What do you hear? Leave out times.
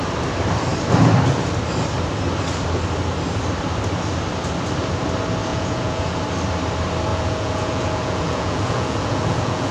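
Steady running noise of a double-deck electric suburban train (Sydney Trains H set) heard from inside the carriage: wheels on rail and body rumble.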